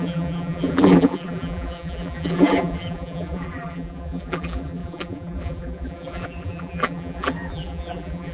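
Knocks and sharp plastic clicks as the repaired switch unit of a Panasonic MX-101SG1 blender is handled and fitted back into the blender's plastic motor base; the sharpest click comes about seven and a half seconds in. Birds chirp faintly in the background.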